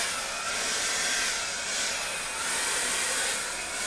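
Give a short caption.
Handheld hair dryer blowing steadily.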